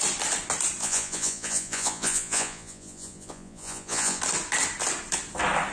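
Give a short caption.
Tarot deck being shuffled by hand: spells of quick, rapid card slaps and flicks, several times over, with short pauses between.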